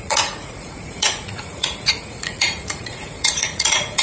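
Spoon clinking and scraping against a glass bowl as a thick yogurt-and-eggplant meze is scraped out onto a ceramic plate. A few scattered clinks, then a quicker run of them near the end.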